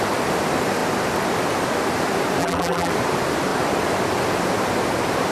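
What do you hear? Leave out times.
Mountain river rushing steadily over rocky whitewater rapids, an even unbroken hiss of water.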